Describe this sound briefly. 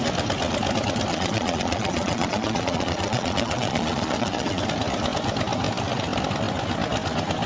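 Fishing boat's engine running steadily under way, with a rapid, even beat.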